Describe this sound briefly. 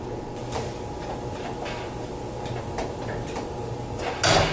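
A wooden honeycomb frame being worked over an uncapping bin, giving light clicks and a few sharp knocks.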